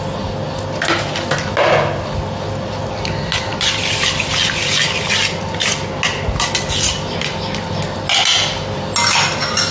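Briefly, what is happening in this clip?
A metal spoon scraping and clinking against a stainless steel bowl as curd vermicelli is mixed to stir in salt. There are a few sharper clinks.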